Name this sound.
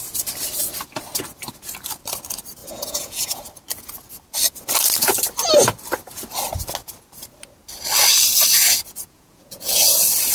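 knife strop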